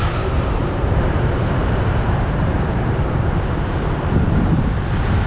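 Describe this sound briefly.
City street traffic, mostly motorbikes, heard from a vehicle moving through it: a steady low rumble with engines passing.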